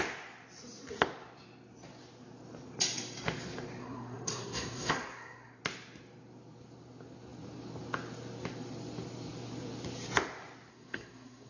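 Kitchen knife slicing peeled garlic cloves on a plastic cutting board: about ten sharp knocks of the blade meeting the board, spaced unevenly about a second apart, over a low steady hum.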